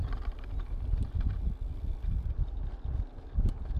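Wind buffeting an action camera's microphone over the rumble and rattle of a mountain bike riding a bumpy dirt singletrack, with frequent small knocks from the bike over the ruts.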